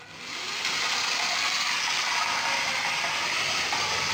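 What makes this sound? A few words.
toy train motor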